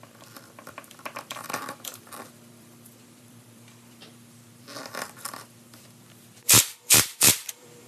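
Light scraping and rustling as a hose is worked in a dirt bike's fuel tank filler, then three sharp, loud knocks in quick succession about six and a half seconds in, over a steady low hum.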